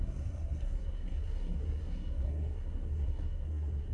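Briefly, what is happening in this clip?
Fishing boat's engine idling, a steady low rumble.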